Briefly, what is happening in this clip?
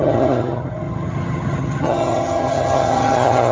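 Freight train passing a grade crossing.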